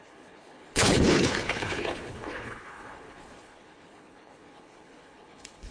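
A single loud gunshot about half a second in, with a long echoing tail that dies away over about two seconds.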